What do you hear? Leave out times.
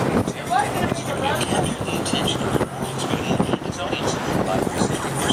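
Indistinct voices over a steady rushing noise.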